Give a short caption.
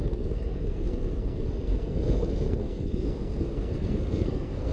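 Heavy wind buffeting on the microphone with the road and engine noise of a Yamaha NMAX single-cylinder scooter cruising at highway speed, a steady low rumble throughout.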